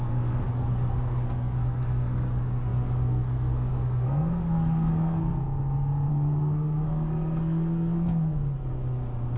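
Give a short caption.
Fiat 500 1.4 four-cylinder petrol engine heard from inside the cabin while driving, over steady road and tyre rumble.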